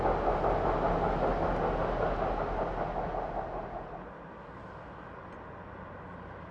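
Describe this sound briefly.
Steam locomotive passing.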